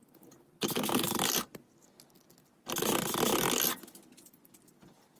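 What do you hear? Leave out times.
Hand-crank stainless steel pasta machine turning, its rollers pressing a sheet of polymer clay as it is conditioned.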